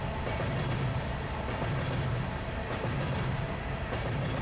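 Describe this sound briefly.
Empty coal hopper cars of a BNSF unit coal train rolling past.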